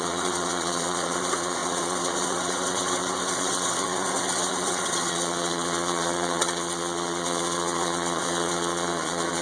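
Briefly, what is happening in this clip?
International Harvester 656 tractor engine running steadily at working speed, driving a New Holland 315 square baler with a bale thrower through windrowed hay.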